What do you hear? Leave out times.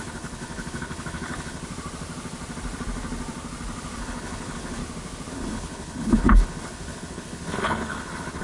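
A few sharp knocks.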